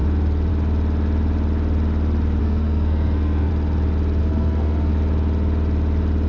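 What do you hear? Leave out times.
Single-engine Cessna's piston engine and propeller running steadily in level flight, heard from inside the cabin as an unchanging drone with a strong low hum.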